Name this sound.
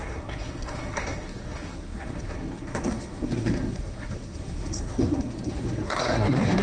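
bowling pins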